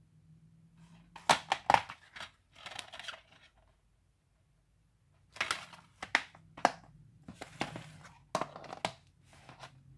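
Plastic DVD cases handled and set down on a wooden table: sharp clacks and sliding, scraping rustles. They come in two bursts, about one and a half seconds in and again from about five and a half seconds in.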